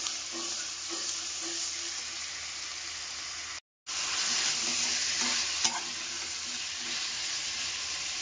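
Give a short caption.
Onions and whole spices frying in hot oil in a kadai.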